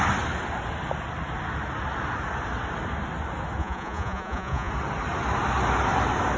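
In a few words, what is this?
traffic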